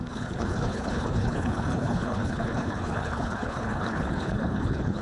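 Steady rushing noise of a Solowheel electric unicycle's tyre rolling through standing water on wet pavement, with a faint steady hum underneath.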